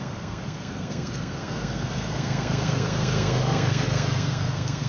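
A motor vehicle passing, its low engine hum and road noise building to a peak about four seconds in and then easing off.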